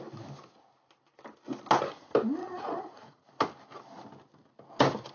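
A cardboard shipping box being cut open with scissors and handled: four sharp snaps or knocks, with cardboard rustling between them.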